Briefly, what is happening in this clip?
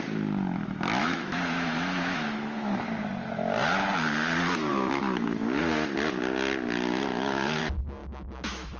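Honda TRX450R quad's single-cylinder four-stroke engine revving up and down as it is ridden hard, the pitch climbing and dropping again and again through the gears.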